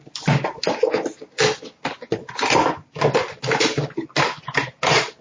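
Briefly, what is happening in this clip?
Foil trading-card pack wrappers being torn open and crinkled by hand: a rapid, irregular run of crackles and rustles.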